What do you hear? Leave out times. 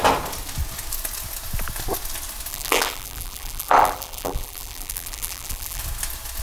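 Egg fried rice sizzling softly in a frying pan, with about four sharp clicks and knocks as spice shaker jars are picked up, shaken over the pan and set down.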